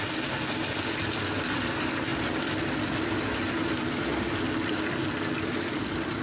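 Spiced sauce poured from a bowl over the vegetables in a hot clay tagine, a steady hiss of liquid and sizzling that slowly fades.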